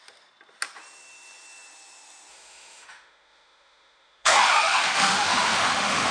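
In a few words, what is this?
motorcycle engine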